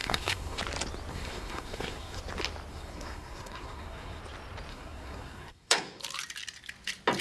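Footsteps across a farmyard over a steady low outdoor background. The background cuts off about five and a half seconds in, followed by a single sharp knock.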